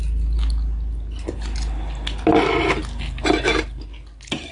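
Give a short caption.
Close-up eating sounds of a mukbang meal of laphing and chow mein: chewing and biting with many small wet clicks, and light clinks of cutlery on dishes.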